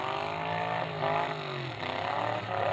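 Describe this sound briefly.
Several demolition derby cars' engines running and revving at once, their pitch rising and falling as the drivers accelerate and back off.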